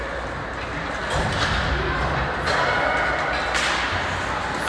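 Ice hockey play in a rink: several sharp knocks and thuds of stick, puck and boards over a steady hiss of skates on the ice, with voices in the background.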